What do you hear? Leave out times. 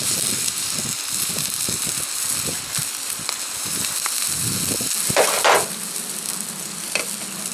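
Egg sizzling on the hot steel top of a folding Firebox stove.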